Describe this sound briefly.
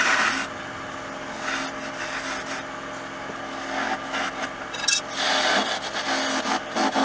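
Wood lathe starting up and spinning a wooden rolling-pin blank with a steady motor hum, while a hand-held turning tool cuts the wood in several scraping passes.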